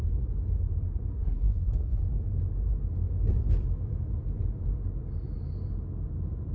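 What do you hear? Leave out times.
Steady low rumble of a car being driven, road and engine noise heard from inside the cabin, with a few faint clicks.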